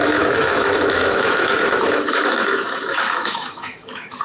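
Milk poured into a plastic bowl while several puppies lap it up, a fast wet clicking over the splash of the stream. The sound grows much quieter after about three seconds, once the pour stops.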